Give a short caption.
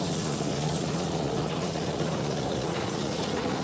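John Deere T550i combine harvester running while cutting and threshing barley, heard close beside its header: a loud, steady machine drone.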